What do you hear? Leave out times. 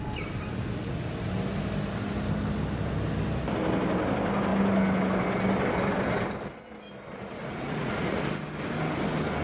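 Road traffic at a railway level crossing: car and truck engines running as the vehicles move across.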